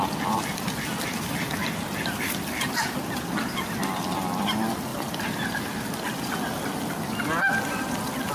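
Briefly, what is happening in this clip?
Canada geese and ducks calling: a string of scattered calls.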